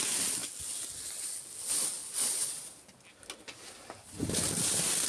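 Plastic bags rustling and crinkling as gloved hands pull and handle them, in several bursts, the longest and loudest about four and a half seconds in.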